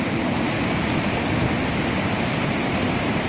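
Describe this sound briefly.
River water pouring over a low dam: a steady rush of whitewater.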